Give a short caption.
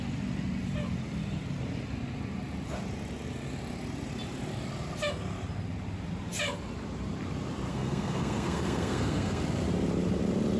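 Steady passing traffic of motorcycles and cars on a hill road, engines running.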